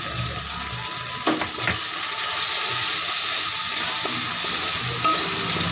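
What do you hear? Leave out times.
Whole spices and turmeric frying in hot oil in a metal kadai, a steady sizzle, with a wooden spatula stirring against the pan.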